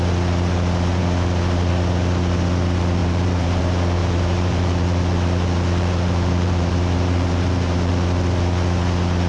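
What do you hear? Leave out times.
Cessna 172's piston engine and propeller droning steadily in cruise flight: a constant low hum with several steady tones above it, unchanging throughout.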